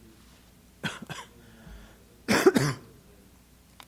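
A person coughing: two short coughs about a second in, then a louder double cough about two and a half seconds in.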